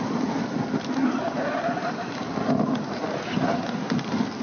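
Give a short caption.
Dogsled moving along a snowy trail behind its dog team: a steady scraping hiss from the runners on the snow, with frequent small clicks and rattles from the sled.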